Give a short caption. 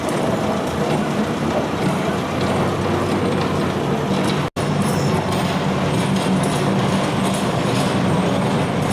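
Steady running noise of a vehicle in motion.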